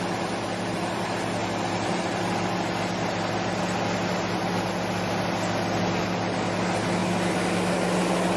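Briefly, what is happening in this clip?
Cummins diesel engine of a 2008 Doosan 9/300 air compressor running steadily.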